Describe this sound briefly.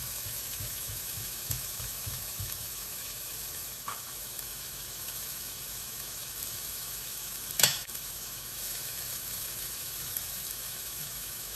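Sliced onion and bell pepper sizzling faintly in oil in a nonstick frying pan.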